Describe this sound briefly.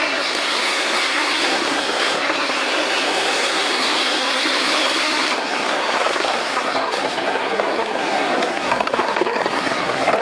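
Motorcycle engine running under way, with a steady rush of wind and road noise.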